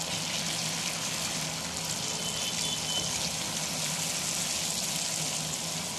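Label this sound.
frying food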